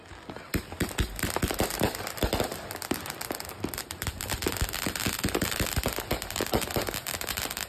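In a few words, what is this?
firework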